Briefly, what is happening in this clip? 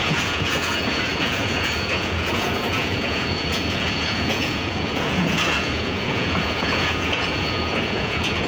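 Mehran Express passenger coaches running at speed, heard from an open coach window: a steady loud rumble and clatter of wheels on the track, with a faint high whine throughout.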